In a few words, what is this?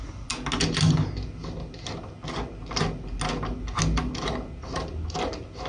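ratchet wrench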